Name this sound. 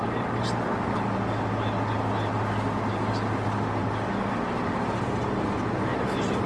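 bus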